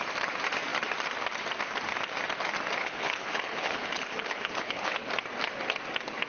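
A crowd applauding: many hands clapping together at a steady level.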